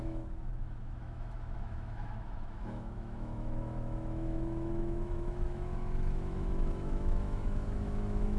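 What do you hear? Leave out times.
Lexus IS F's 5.0-litre V8 at full throttle, heard from inside the cabin.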